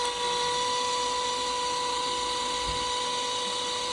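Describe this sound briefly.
Electric potter's wheel motor whining at a steady pitch.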